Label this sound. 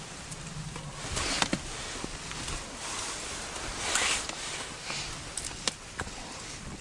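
fish splashing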